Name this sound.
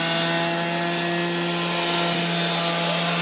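scooter engine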